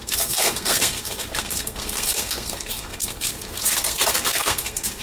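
A booster pack's foil wrapper crinkling as it is handled and opened: irregular sharp crackles, loudest about half a second and a second in, with another cluster around four seconds.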